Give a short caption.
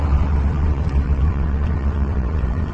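Road noise of a moving car heard from inside the cabin: a steady low rumble of engine and tyres on the road, with a faint hiss above it.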